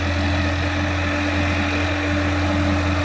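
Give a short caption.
Sonalika DI 50 RX tractor's diesel engine running steadily while working a rear-mounted rotary tiller through the soil.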